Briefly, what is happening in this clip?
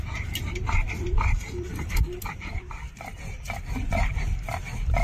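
Tomato being cut by hand against an upright boti blade: soft, irregular slicing clicks. Short, repeated animal calls sound in the background.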